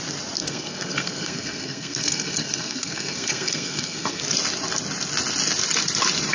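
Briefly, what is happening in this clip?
Diced potatoes and onion frying in a pan: a soft steady sizzle with many small crackles, and light scrapes and taps of a silicone spatula stirring them.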